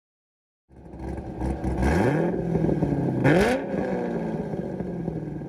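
Car engine starting up and being revved twice, then settling back to a steady idle.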